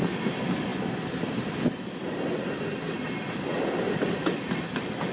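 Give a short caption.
Empty steel coal hopper cars of a freight train rolling past, their wheels running over the rails in a steady rumble that swells and fades as the cars go by.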